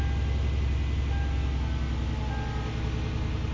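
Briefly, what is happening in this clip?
Lexus GS400's 4.0-litre 1UZ-FE V8 idling steadily just after being started, heard from inside the car.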